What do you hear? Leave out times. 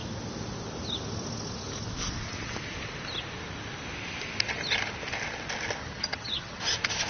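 Outdoor ambience: a steady high insect hum.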